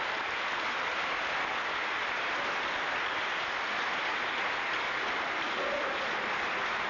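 Audience applauding steadily, dense continuous clapping.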